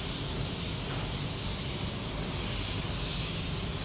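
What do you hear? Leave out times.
Compressed-air paint spray gun hissing as it sprays basecoat: a few short trigger pulls.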